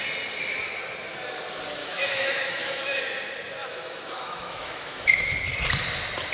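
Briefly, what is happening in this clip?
Badminton doubles rally in a sports hall.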